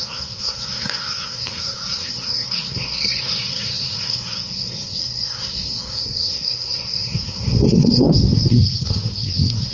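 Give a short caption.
A steady chorus of insects with a fast, pulsing high trill.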